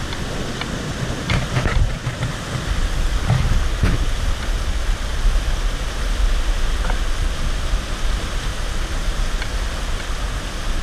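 Shallow mountain stream rushing over rocks, with wind buffeting the microphone as a heavy low rumble from about two and a half seconds in. A few short splashes from wading in the water come between about one and four seconds in.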